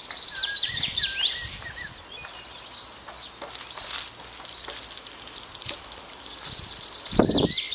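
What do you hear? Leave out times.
Small garden birds singing and chirping: many short, high, repeated notes and a few quick downward-sweeping calls, over a low rumble.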